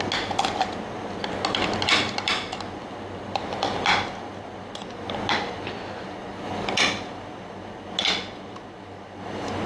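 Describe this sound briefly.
Irregular clicks, taps and knocks of a grinder jar being handled and knocked to loosen ground paste, some in quick clusters and a few louder, with softer scraping and rubbing noises in between.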